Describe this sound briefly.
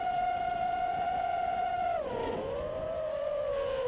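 Brushless motors and propellers of an FPV racing quadcopter whining at high throttle on a fast pass, with air rushing past the onboard camera.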